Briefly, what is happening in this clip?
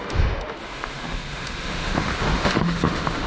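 Mountain bike moving along a dirt trail: a steady rushing noise of wind on the microphone and tyres rolling.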